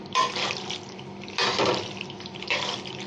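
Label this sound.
stirring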